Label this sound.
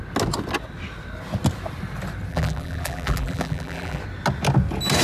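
cordless drill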